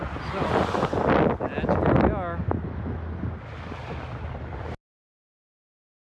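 Wind buffeting the microphone and highway traffic rushing past the roadside, swelling loudest between about one and two and a half seconds in. The sound cuts off suddenly near the end.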